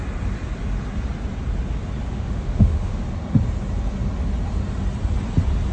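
Low steady rumble of a car driving along a rain-flooded road, heard from inside the cabin, with three dull thumps about two and a half, three and a half and five and a half seconds in.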